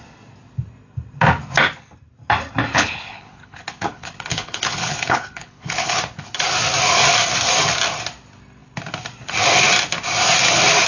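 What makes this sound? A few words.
blender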